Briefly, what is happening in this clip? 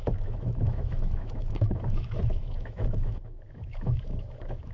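Kayak being paddled: paddle blades dip and splash in a repeating stroke rhythm over a steady low rumble of water and wind on the kayak-mounted camera's microphone.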